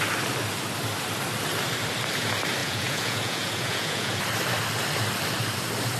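Steady rush of the Vltava river running over small rapids.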